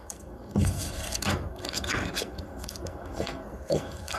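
Scissors cutting paper: a string of short, sharp snips at an irregular pace, with the sheet rustling near the end.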